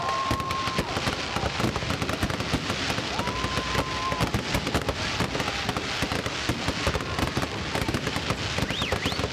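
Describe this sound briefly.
Fireworks display.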